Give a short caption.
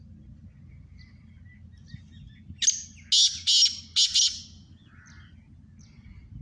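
Caged black francolins calling.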